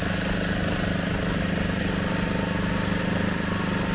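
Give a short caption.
Engine of a small wooden river boat running steadily under way, a constant even hum.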